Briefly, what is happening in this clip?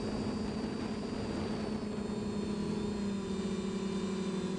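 TBS Discovery quadcopter's electric motors and propellers humming steadily in flight, the pitch dipping and rising a little as the throttle changes.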